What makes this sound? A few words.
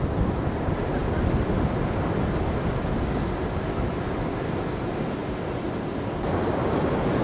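ocean waves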